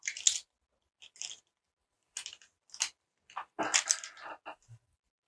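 Short scratchy clicks and rustles of pastel pencils being handled and picked up, about half a dozen brief separate sounds with a longer cluster near the end.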